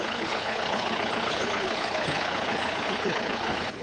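A jeep driving over a rough road of loose rocks: a steady, dense noise of tyres crunching over stones with the engine running underneath. It stops abruptly just before the end.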